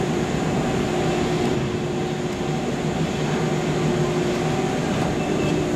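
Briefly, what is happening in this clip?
Inside a car of Düsseldorf Airport's suspended people mover (SkyTrain) while it is moving: a steady running rumble with a constant hum.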